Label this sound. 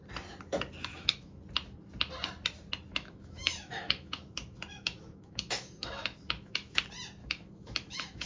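macaw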